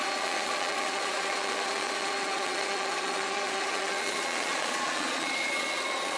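A hydraulic machine test rig running steadily: an even, loud rushing noise with steady whining tones, the whine shifting to a different pitch about four and a half seconds in.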